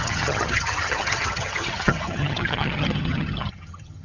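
Water lapping and trickling against a fishing kayak's hull, with small clicks and one sharper click about two seconds in. The sound cuts off suddenly shortly before the end.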